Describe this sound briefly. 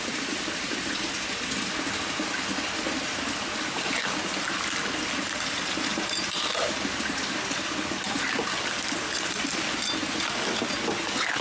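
Crabs in chilli paste and coconut milk simmering in a wok, a steady liquid hiss.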